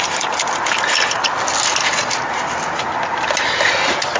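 Irregular small clicks and rustling from a hand working among the plastic wiring harness, wire loom and connectors around an ignition coil.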